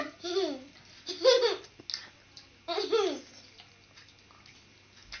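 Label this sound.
children laughing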